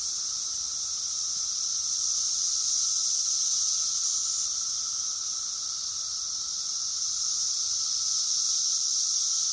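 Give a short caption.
Dense chorus of Brood X periodical cicadas.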